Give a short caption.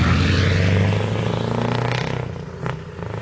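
Scania V8 truck engines. One accelerates past close by.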